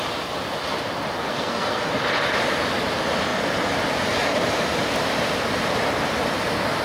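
Sea surf: waves breaking and washing in a continuous rushing noise, swelling a little about two seconds in.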